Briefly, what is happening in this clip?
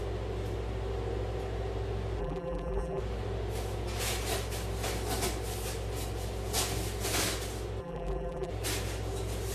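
Rigid foam insulation board being handled, rubbed and scraped as it is worked into a stud wall cavity: many short scratchy scuffs and taps, some in quick runs, over a steady low hum.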